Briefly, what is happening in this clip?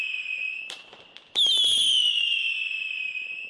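Katan Screamer Q firework battery firing salvos of whistlers: several loud, shrill whistles at once, each falling slightly in pitch as it fades.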